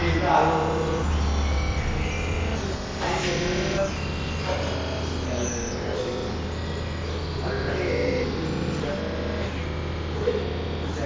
Via O. Caosi, Serra De Conti AN, Italia - Young couple quarreling masked for their privacy
Sony Dr 100. Sorry for editing with a Time Stretch Random plugin (Intelligent Device's Slip & Slide in dual mono mode w/differerent settings) to keep the listeners for understanding their dialogue, for privacy. Place with many swallows flying around.